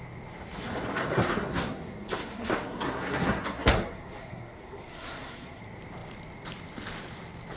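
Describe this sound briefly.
Kitchen handling sounds at a refrigerator: a dish and the fridge door being moved, with rustles and small knocks.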